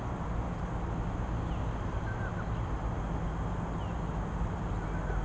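Walking outdoors recorded on a camcorder's built-in microphone: a steady low rumble of wind and handling noise. A few faint bird chirps come through in the middle.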